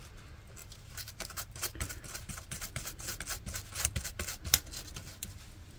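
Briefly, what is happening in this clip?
Toothbrush bristles scrubbing a small vinegar-wet metal battery contact held in plastic tweezers: faint, irregular scratching and ticking strokes.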